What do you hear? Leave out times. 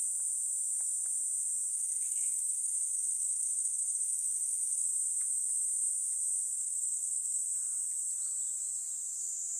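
A steady, high-pitched chorus of insects shrilling, with faint scattered crackles from kindling and thin wooden boards catching fire in a small fire grill.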